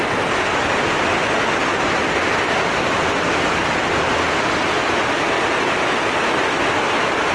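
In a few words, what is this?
river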